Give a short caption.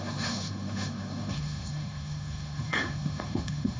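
Kitchen knife cutting peeled apples on a wooden cutting board: sharp knocks of the blade on the board, many in quick runs, over a steady low hum.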